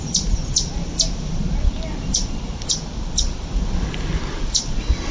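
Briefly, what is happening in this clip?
A trail runner's footsteps on rocky ground.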